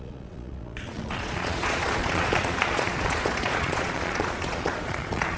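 Audience applauding, breaking out about half a second in and quickly building.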